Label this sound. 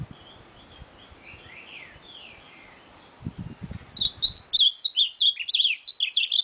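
songbird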